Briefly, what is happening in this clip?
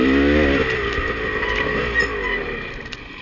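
Dirt bike engine being ridden over rough trail, its pitch rising and falling with the throttle.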